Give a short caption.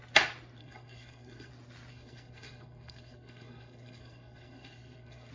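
Eating sounds: quiet chewing and handling of food under a steady low hum.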